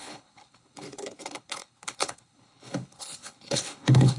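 Scissors cutting paper: a series of short, sharp snips with paper rustling. A louder thump comes near the end.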